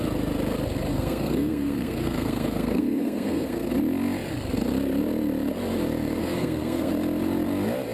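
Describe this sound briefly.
Off-road dirt bike engine revving up and easing off over and over under hard riding, close to the handlebar-mounted camera.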